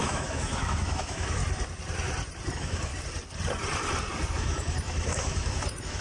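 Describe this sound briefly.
Motorcycle engine running at low revs as the bike crawls over a rocky off-road trail, with the frame and fittings knocking and rattling over the bumps.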